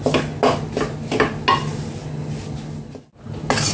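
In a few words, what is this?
spatula stirring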